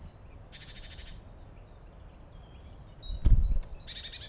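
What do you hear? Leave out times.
Wild birds singing and chirping.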